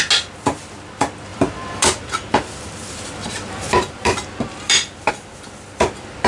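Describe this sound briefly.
Chinese cleaver chopping a cooked chicken on a round end-grain wooden chopping block.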